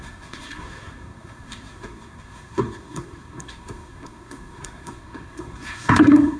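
Light ticks and taps as a dog noses among plastic Halloween toys, with a single knock a little before halfway and a louder, brief knock and rustle near the end as it pushes its head into a plastic jack-o'-lantern bucket.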